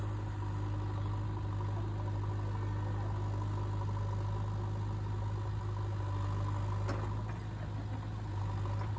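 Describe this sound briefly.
JCB 3DX backhoe loader's diesel engine running steadily, with a few short knocks along the way.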